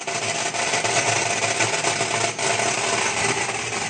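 Apple optical colour sorter running as it sorts kalonji (nigella) seeds: a steady mechanical buzz with a constant low hum, and a single click about two and a half seconds in.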